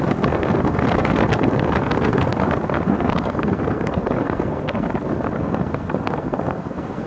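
Wind buffeting the microphone of a camera held out of a moving van's window, a loud steady rush with frequent gusty crackles, over the vehicle's road noise.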